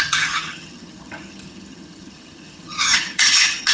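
Metal spoon scraping cream cheese from its wrapper into a glass bowl: one short scrape just after the start, then a quick run of scrapes and clinks in the last second.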